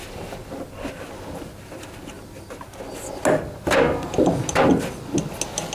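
A tumble dryer's rubber drive belt being worked by hand onto the motor pulley. Quiet rubbing and handling come first, then a few sharp knocks and clatters of the belt and parts against the dryer's metal and plastic housing, about three and a half to four and a half seconds in.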